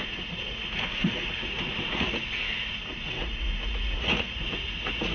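Cardboard box being handled and opened, with light rustles and scattered taps and one sharper knock about four seconds in, over a steady background hiss.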